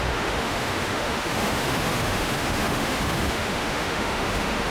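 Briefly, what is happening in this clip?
Loud, steady static hiss from an analog FPV video receiver's audio channel.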